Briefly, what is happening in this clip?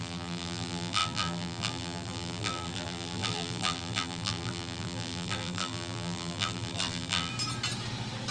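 Metal spatulas clinking and scraping on a hibachi's flat steel griddle, many sharp clacks at uneven intervals, over food sizzling as it fries. A steady low hum runs underneath.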